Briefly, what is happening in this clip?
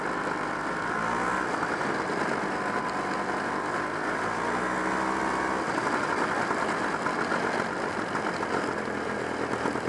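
1969 Polaris Mustang snowmobile's JLO 372 two-stroke engine running while the sled is ridden.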